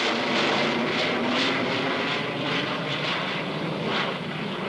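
Jet engines of an Avro Vulcan delta-wing bomber flying overhead: a steady rushing jet noise that fades slightly near the end.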